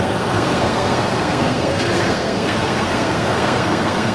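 Flatbed CNC cutting machine running as it cuts a white sheet, a steady loud mechanical hum and rush.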